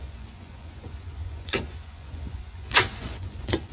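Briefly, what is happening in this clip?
Clear slime being poked and pressed with a finger in its plastic tub, giving a dozen or so sharp popping clicks at irregular intervals.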